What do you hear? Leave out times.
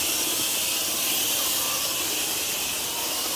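Spray wand hissing steadily as it mists liquid under pressure.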